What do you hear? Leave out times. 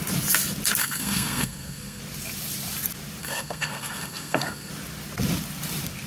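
Unboxing handling sounds: cardboard packaging inserts sliding and rubbing, with a handful of sharp clicks and taps as the phone and its charger are lifted out and set down.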